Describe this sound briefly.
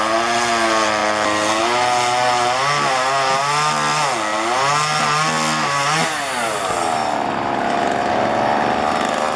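Small gas chainsaw running up in a tree while cutting a limb.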